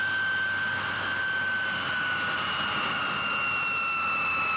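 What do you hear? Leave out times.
De Havilland Vampire T.11's Goblin turbojet running at taxi power.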